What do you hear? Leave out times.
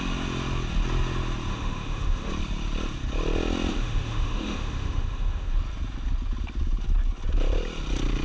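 Dirt bike engine revving up and down hard while racing along a rough bush trail, its pitch rising and falling again and again, with frequent knocks and rattles from the ride over ruts.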